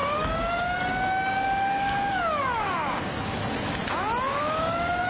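Outdoor tsunami warning siren wailing: it rises to a steady pitch, holds for about two seconds, then slides down. It starts rising again about three and a half seconds in and is holding steady at the end.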